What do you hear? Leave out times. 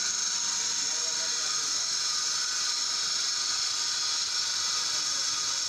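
A milking machine's vacuum pump running steadily with a loud, high hiss and whine.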